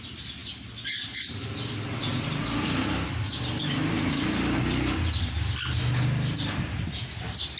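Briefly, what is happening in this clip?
Sun conures giving repeated short, sharp, high-pitched chirps and squawks, some of them loud.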